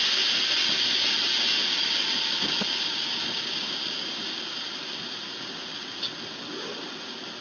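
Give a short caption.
Moving locomotive heard from its cab: a steady rush of engine, wheel and rail noise that slowly fades, with a few knocks.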